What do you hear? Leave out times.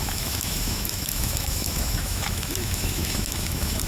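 Wood fire crackling, with sharp pops scattered irregularly through it over a low steady rumble.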